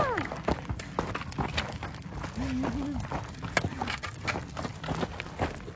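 Footsteps and dogs' paws on loose desert gravel: irregular crunches and clicks as people and dogs walk along the trail.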